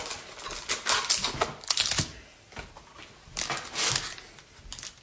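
Trading cards and their packaging being handled: irregular rustling and small clicks of card stock and wrapper, with a quieter stretch in the middle and a sharp click near the end.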